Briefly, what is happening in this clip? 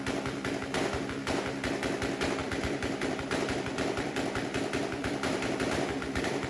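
Motorcycle engine revved through a loud exhaust pipe, held at high revs with a rapid, even stream of exhaust pulses.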